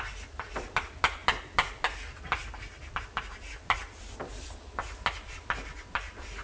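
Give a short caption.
Chalk writing on a blackboard: a quick, irregular run of short taps and scratches as the chalk strokes out symbols, over a steady low hum.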